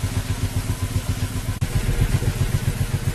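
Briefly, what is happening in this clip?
Cruiser motorcycle engine idling with a steady low pulsing beat.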